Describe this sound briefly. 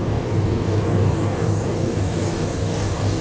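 Heavy diesel road-paving machinery running steadily: an asphalt roller and an asphalt paver at work.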